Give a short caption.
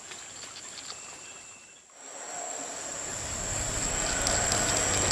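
Nature-like soundscape.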